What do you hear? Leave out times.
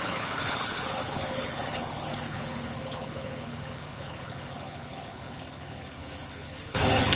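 A small engine running steadily at idle.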